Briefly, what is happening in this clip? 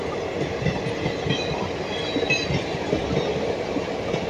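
Blue Indian Railways passenger coaches rolling past, a steady rumble of wheels on rail with clickety-clack over the rail joints.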